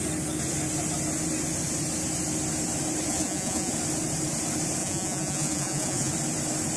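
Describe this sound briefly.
Airliner cabin noise in cruise: the jet engines and rushing air make a loud, steady drone with a constant low hum.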